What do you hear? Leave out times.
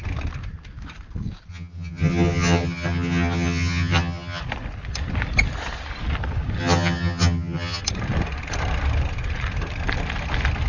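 Wind buffeting the microphone as a mountain bike rolls over sandstone slickrock, with the rumble of the tyres on rock.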